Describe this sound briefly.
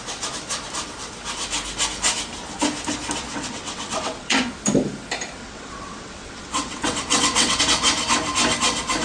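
Paintbrush scrubbing on stretched canvas in several runs of quick, scratchy strokes.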